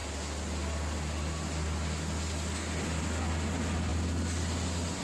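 Hydraulic press brake running: a steady low hum from its hydraulic drive that cuts off about four and a half seconds in, over a steady hiss of workshop noise.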